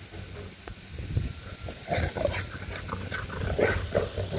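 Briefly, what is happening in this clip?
Two dogs, a large black dog and a small black puppy, playing and chasing each other.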